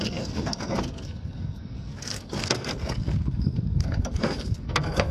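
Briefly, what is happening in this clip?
A collapsible crab trap hauled dripping out of the water into a small boat and handled, with water splashing, wind on the microphone and a run of knocks and rattles from the trap's frame against the boat.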